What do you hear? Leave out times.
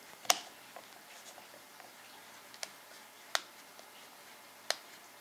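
Scattered sharp clicks and light knocks from a plunge router being handled and switched on the workpiece, its motor never starting: the router has failed to run.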